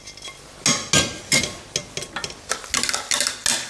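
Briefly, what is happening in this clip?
Metal potato masher knocking and clinking against a stainless steel pot while mixing bacon cubes into sauerkraut mash.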